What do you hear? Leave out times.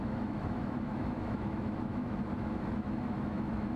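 Steady, loud drone of a fighter jet heard from inside the cockpit: engine noise and air rushing over the canopy, with a constant low hum.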